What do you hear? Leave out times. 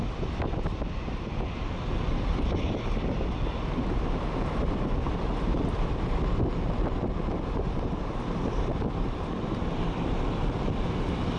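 Car driving at road speed, with steady tyre and wind noise rumbling and wind buffeting the microphone.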